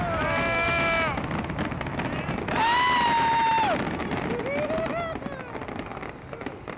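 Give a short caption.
Fireworks display: a dense barrage of aerial shells bursting and crackling.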